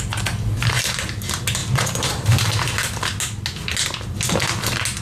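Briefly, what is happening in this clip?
Clear plastic zip-lock bag crinkling and rustling irregularly as fingers open it and work a wristwatch out of it.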